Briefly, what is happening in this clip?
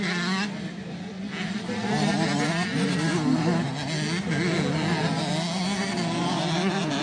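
125 cc motocross bikes racing past, their engines revving up and down through the corner, with several bikes heard at once.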